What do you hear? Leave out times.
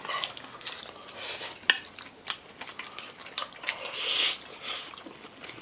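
Several people eating pancit canton noodles and fried chicken close to the microphone: chewing and biting, with frequent short clicks and clinks of metal tongs and forks against plates.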